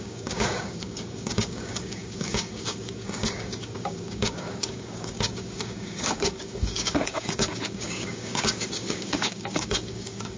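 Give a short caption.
A small bouncy ball being bounced against a wall and desk and caught by hand.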